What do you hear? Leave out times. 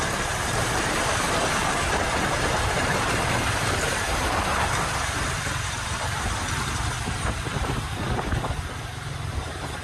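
Engine and road noise from riding alongside a Hyundai crane truck: a steady, loud mix of engines and rolling tyres.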